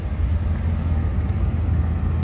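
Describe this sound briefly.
Steady low rumble of city road traffic.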